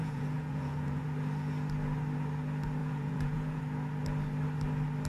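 Steady low machine hum in the room, with a few faint ticks, cutting off suddenly just before the end.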